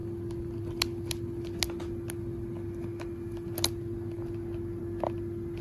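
Scattered sharp clicks from a cockatiel right at the camera, about seven over several seconds, over a steady low hum.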